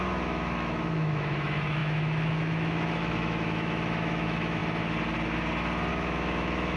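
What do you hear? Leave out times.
Motorboat engine running steadily, heard from inside the boat's cabin.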